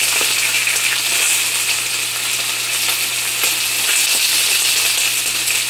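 Steady crackling hiss with scattered pops, over a faint steady low hum.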